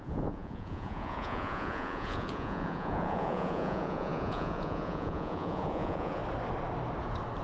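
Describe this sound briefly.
Wind buffeting the microphone, with steady road rumble, as on a moving e-bike ride.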